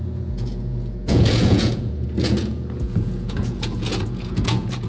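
Drink bottles in a Pepsi vending machine's delivery bin: a loud clatter about a second in, then several knocks and rattles as the bottles are pulled out through the flap, over the machine's steady low hum.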